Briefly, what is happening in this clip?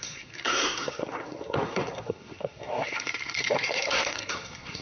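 Liquor poured from a glass bottle into a large glass of iced margarita, with ice and glass clinking.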